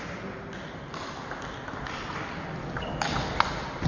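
Table tennis rally: a celluloid ball clicking sharply off the rubber bats and the table in an uneven series, with a heavier thump near the end.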